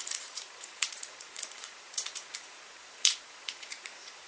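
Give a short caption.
A sweet's wrapper crinkling and crackling as fingers pick and peel it off a sticky candy.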